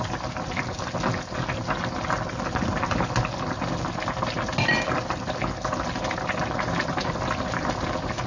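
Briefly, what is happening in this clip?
Chicken tinola soup with green papaya boiling in a nonstick pan.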